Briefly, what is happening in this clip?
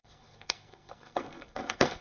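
Hand handling of a plastic organiser box of small metal alligator clips: a few sharp clicks and plastic rattles.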